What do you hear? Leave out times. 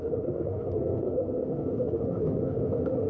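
Underwater ambience heard through the camera underwater: a steady muffled rumble with air bubbling, and a few light clicks.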